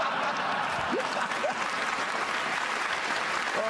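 Studio audience laughing and applauding: a steady, dense wash of clapping with voices laughing through it, which cuts off abruptly at the end.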